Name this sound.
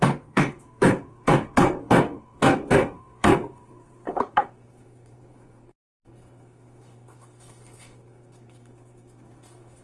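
hammer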